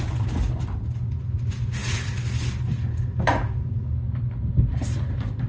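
Kittens playing on a wooden floor and rugs: scattered light knocks, taps and scuffling rustles of paws and toys, with a sharper knock a little past halfway, over a steady low hum.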